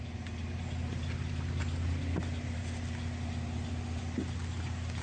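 Steady low electrical hum from a Pennsylvania Railroad-era signal relay hut, with one sharp relay click about halfway through and a fainter one later. A few quick knocks come near the end.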